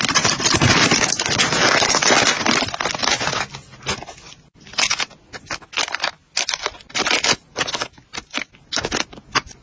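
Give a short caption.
Plastic bags crinkling and dry hamster food rustling as the mix is scooped and packed.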